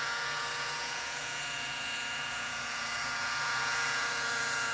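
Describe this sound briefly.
Hirobo Freya 90 nitro model helicopter in flight: its engine and rotors run steadily.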